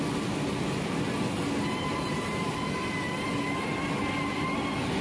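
Wood pellet mill machinery running: a loud, steady industrial din with a faint high whine through the middle.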